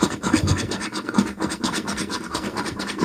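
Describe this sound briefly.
A coin scratching the scratch-off coating from a paper scratchcard in rapid back-and-forth strokes.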